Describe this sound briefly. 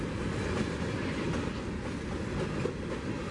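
A train rolling past: a steady, loud rumble of steel wheels on the rails, with the clickety-clack of wheels crossing rail joints.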